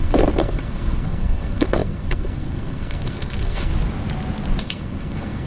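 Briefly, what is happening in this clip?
A heavy cleaver chopping through eagle ray flesh onto a wooden log chopping block.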